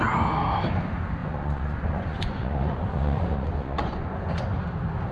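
A brief squeaky creak about a quarter second in, then a few light clicks and knocks, over a steady low rumble, as a kayak's anchor rope is hauled and handled.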